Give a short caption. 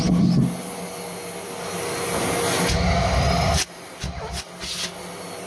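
Miele C3 canister vacuum cleaner running steadily with its hose in a bin, sucking up socks and pantyhose.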